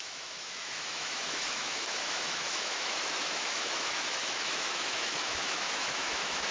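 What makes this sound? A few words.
stream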